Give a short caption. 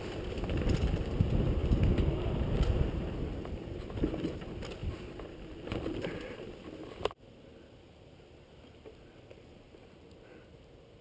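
Mountain bike ridden fast down a dirt trail: wind rushing over the action camera's microphone, with tyre rumble and the bike clattering over bumps.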